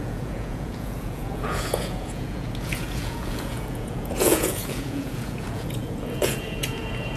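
Hand-eating sounds: fingers scraping and gathering leftover curry and rice on a banana leaf, with scattered short mouth and chewing noises and one louder sound about four seconds in.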